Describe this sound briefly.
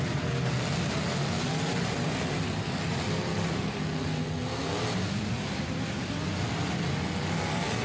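Several demolition derby cars' engines running and revving together, their pitch rising and falling repeatedly.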